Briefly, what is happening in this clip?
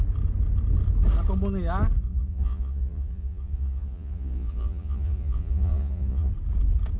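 Car driving on an unpaved dirt road, heard from inside the cabin: a steady low rumble of tyres and engine with scattered light clicks and knocks from the rough surface.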